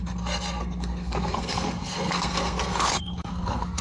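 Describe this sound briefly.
Hands threading a string through the hole in an aluminum mini blind's bottom rail: light scraping, rustling and small clicks of cord and fingers against the rail.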